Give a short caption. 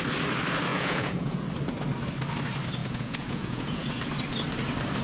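A vehicle engine running steadily.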